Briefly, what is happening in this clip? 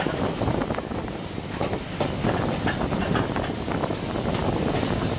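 A heritage train's passenger carriage running along the line, heard from its window: a steady rumble of wheels on rail with many quick clicks and rattles.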